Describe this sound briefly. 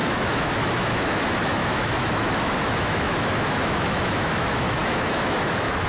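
Loud, steady rush of propeller and wind noise on board an RC model plane in flight, an even roar with no change in pitch.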